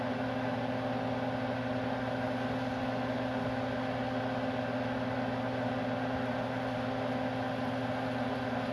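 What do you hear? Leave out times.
Steady mechanical hum, unchanging throughout.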